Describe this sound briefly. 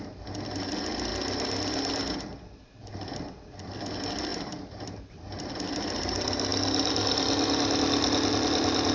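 Antique Western Electric sewing machine running under its electric motor, with a steady high whine.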